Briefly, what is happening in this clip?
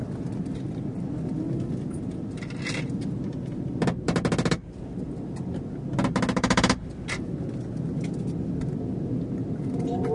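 Workshop handling noise: scattered sharp knocks and clicks and some scraping over a steady background hum.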